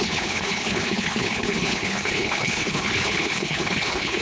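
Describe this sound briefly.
Small waterfall.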